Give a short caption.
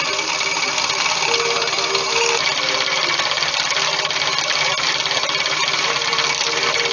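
Small home-built double-acting model steam engine running fast and steadily, with a rapid even beat and hiss, turning the tram's wheels through a rubber belt drive.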